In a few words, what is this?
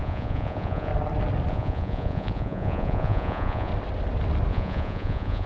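airplane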